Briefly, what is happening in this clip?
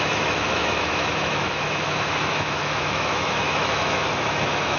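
Boat engine running steadily, a constant drone with no change in speed, over the rush of water around the hull.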